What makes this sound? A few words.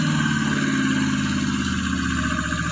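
tractor engine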